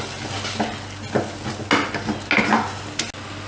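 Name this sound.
stirring spoon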